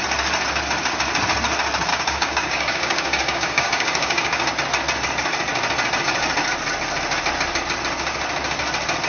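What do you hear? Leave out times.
Small electric wool-spinning machines running steadily: a continuous motor hum with a fast, even rattle as the spindles turn and twist raw wool into yarn.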